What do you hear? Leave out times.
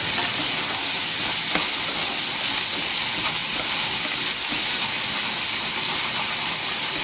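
Diced pork and onion sizzling in a nonstick frying pan while being stirred, with small scrapes and clicks of the utensil against the pan.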